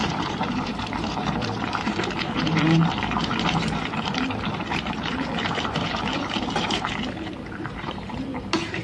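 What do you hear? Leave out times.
Chicken curry liquid bubbling in a metal pan, a steady crackle of small pops, as chunks of carrot and potato are added.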